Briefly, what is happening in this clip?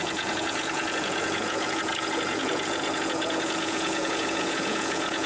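Sheet-feeding inkjet printing line running: the conveyor and vacuum sheet feeder give a steady mechanical hum with a fast, fine ticking throughout.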